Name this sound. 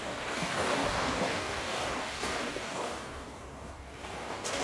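sea waves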